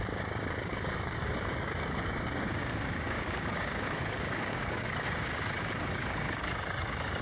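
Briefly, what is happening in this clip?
Steady, loud engine and rotor noise heard from inside a helicopter cabin in flight.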